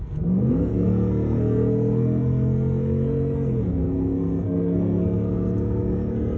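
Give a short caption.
Car engine heard from inside the cabin, running steadily at low revs.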